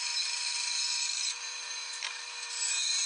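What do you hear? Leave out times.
Bandsaw running and cutting a curve through a wooden blank, a steady motor whine under the hiss of the blade in the wood.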